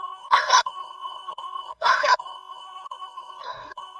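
Censor bleep: a steady beep tone blanking out a young child's swearing. It sounds in several long stretches, broken by short bursts of the child's voice.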